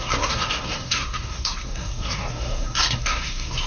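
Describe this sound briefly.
Dishes being washed by hand in a plastic basin of water: scrubbing and splashing, with a few sharp clinks of plates knocking together.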